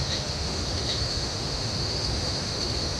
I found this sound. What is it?
Rural Vermont Morning
Taken using Voice Record Pro on an iPhone 11 Pro. Early morning, late summer day in a bucolic Vermont countryside.
ambience, ambient, field, meadow, morning, quiet, recording, soundscape, still